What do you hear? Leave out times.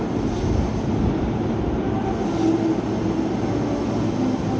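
JR East E233-series electric commuter train at a station platform: steady rumble and hum of the train standing and slowly pulling away.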